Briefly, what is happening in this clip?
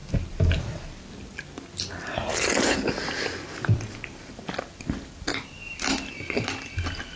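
Close-miked chewing and biting of a mouthful of dhido and sisnu eaten by hand, with sharp crunches of fresh green chili.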